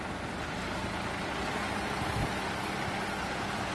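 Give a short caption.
Scania 124GB crane truck's straight-six diesel engine running steadily while its loader crane boom is hydraulically raised and extended.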